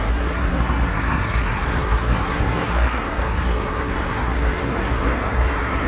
Central Area, Cluj-Napoca, Rumänien - Cluj, street crossing
At a street crossing of one of the central city main roads of Cluj. The sounds of traffic and people passing by. At the end in the distance the church bells of the nearby catholic church.
international city scapes - topographic field recordings and social ambiences